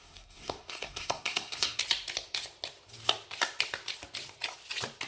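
A deck of oracle cards shuffled by hand, the cards slapping together in an irregular run of soft, quick clicks, several a second.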